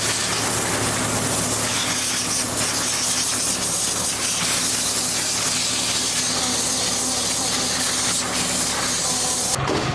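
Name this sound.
tractor engine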